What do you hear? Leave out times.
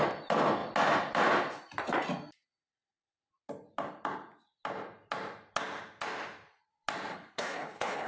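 Small hammer striking a steel door hinge and the wooden door and frame, driving the hinge home while a solid wooden door is hung.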